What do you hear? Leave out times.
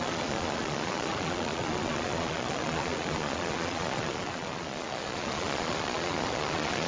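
Fast mountain river rushing over rocks in whitewater rapids: a steady, full rushing of water.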